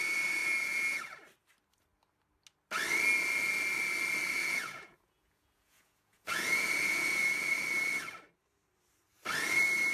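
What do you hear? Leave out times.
Electric fufu blender's top-mounted motor run in pulses: ten separate bursts of motor whine, each rising quickly to speed and stopping sharply.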